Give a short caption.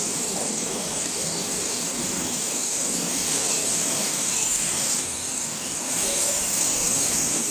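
Pressure washer's high-pressure water jet spraying the underside of a car's suspension and wheel well: a steady hiss of water striking metal and tyre.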